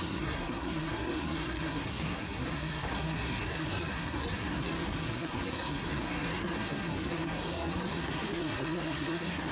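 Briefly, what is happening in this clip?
Empty coal train's open-top cars rolling past, a steady running noise of steel wheels on rail.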